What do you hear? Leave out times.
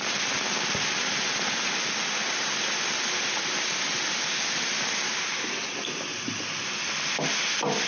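A few sharp clicks and taps.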